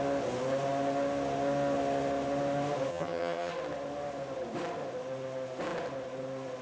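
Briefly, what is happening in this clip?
Ferrari Formula One car's engine running at a steady idle.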